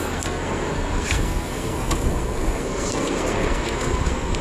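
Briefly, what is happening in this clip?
Steady low rumble of a small fishing boat at sea, with a few faint clicks.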